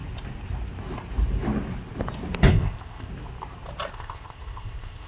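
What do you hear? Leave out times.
Small clicks, taps and rustles of two baby monkeys picking sweet corn kernels off plates and eating.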